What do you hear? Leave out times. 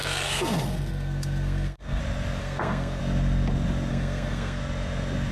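Pneumatic impact wrench hammering on the cutting-edge bolts of a bulldozer blade in three long bursts.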